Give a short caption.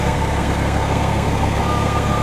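New Holland 480 tractor's three-cylinder diesel engine running steadily with a fast, even beat while driving a belt-powered wheat thresher.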